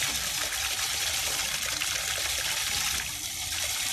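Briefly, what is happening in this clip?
Water from an outdoor tap pours in a steady stream into a plastic basin as cut eel pieces are rinsed by hand.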